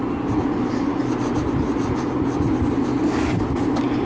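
Ballpoint pen writing in cursive on ruled notebook paper: a soft scratching of the tip on the page, with small ticks as the strokes change, over a steady low hum.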